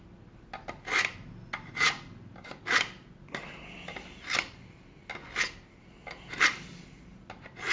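A multitool's steel blade drawn through a handheld knife sharpener's slot: about six short rasping strokes, roughly one a second, starting about half a second in.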